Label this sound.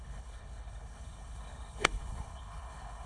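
golf club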